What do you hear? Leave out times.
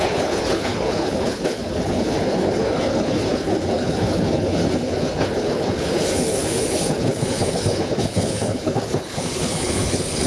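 Passenger train running on jointed track, heard from its rear cab: a steady rumble of wheels on rail with the clickety-clack of rail joints.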